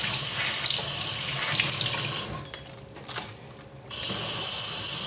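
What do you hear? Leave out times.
Kitchen tap running into a sink in three bursts as it is turned on and off to rinse a baby's teething toy, with small knocks and clatter of the toy being handled between the bursts.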